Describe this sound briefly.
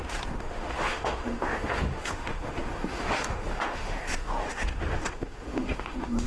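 Close-miked mouth sounds of eating soft cream cake: wet smacking and squishing with many small clicks throughout, and a spoon scooping through the whipped cream.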